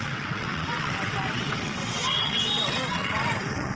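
Busy street-market din: many voices talking over each other at once, with a steady traffic rumble underneath and no one voice standing out.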